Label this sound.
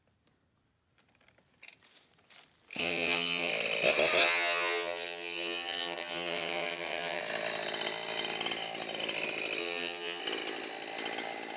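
chainsaw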